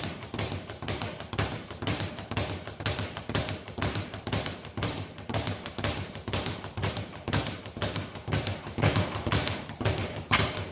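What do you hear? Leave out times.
Speed bag being punched continuously, the bag slapping back and forth off its rebound platform in a rapid, even rhythm of impacts.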